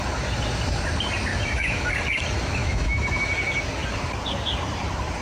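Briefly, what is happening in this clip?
Birds calling, scattered short chirps and a brief trill, over a steady low background rumble.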